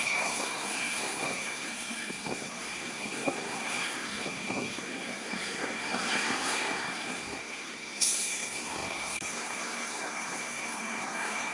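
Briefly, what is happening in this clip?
C-130 Hercules turboprop transports taxiing, their four propeller engines running with a steady high-pitched whine over a rushing drone.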